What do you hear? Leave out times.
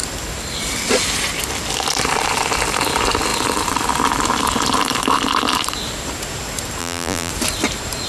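Plastic drink-mix sachet crinkling as it is handled and emptied into a mug.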